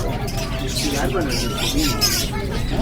Via Federigi 55047 Querceta (LU) - Italy - A walk at the fair. Fiera di S.Giuseppe, Querceta. Birds sellers.
A walk through the fair. The birds sellers. A north african woman on the phone.
19 March 2018, 11:30